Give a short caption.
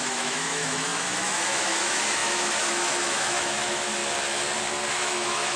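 Engine of a 2WD super modified pulling truck running wide open as it drags a weight-transfer sled, a loud steady engine sound whose pitch climbs slowly.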